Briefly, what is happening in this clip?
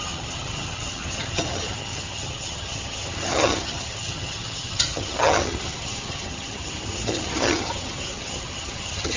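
A metal spoon stirring and scraping meat and masala around an aluminium pressure cooker.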